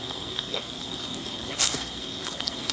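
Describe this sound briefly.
A swift fox gives a drawn-out, even-pitched whining call.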